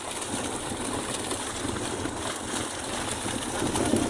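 Steady churning and splashing of muddy river water as a large plastic sheet and net are dragged through it along the bank.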